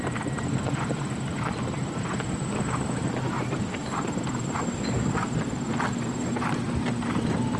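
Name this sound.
horse hooves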